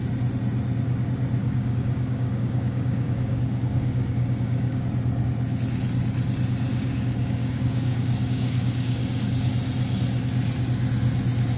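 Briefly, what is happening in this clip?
Beef steaks sizzling in butter in a frying pan.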